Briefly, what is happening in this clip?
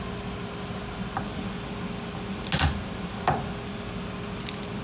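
Garlic cloves being peeled by hand over a wooden cutting board: small scattered clicks and crackles of papery skin.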